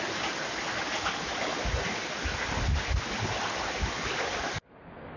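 Muddy water running in a concrete irrigation channel, a steady rush, with a few low thumps partway through. The sound cuts off suddenly near the end, leaving a faint hiss.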